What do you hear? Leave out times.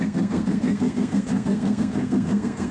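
Narrow-gauge steam train passing close by, its wheels clattering rhythmically over the rail joints.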